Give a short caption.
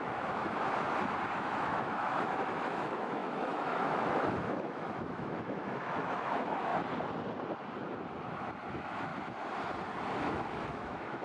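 Motorway traffic: lorries and cars passing below on a dual carriageway, a continuous tyre and engine noise that swells and eases as vehicles go by.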